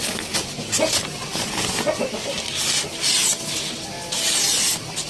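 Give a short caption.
A sheet of paper being slit again and again with a sharp golok (machete) blade: a run of short, crisp cutting and rustling sounds, a common test of an edge's sharpness. Chickens cluck in the background.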